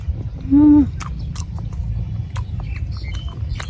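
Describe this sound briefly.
A man chewing a mouthful of boiled fertilized duck egg (balut).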